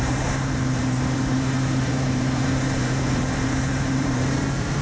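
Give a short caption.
Electric motor and 8x6 propeller of an S800 FPV plane, heard through its onboard camera with wind rushing over the microphone.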